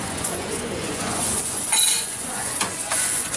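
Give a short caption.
Dabeli buns sizzling steadily on a hot flat griddle (tawa), with several sharp clicks of metal spoons against steel bowls as chutney is spooned into buns.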